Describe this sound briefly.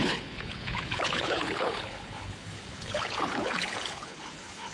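Paddling in a canoe.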